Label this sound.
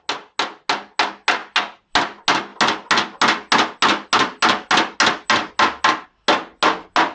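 hammer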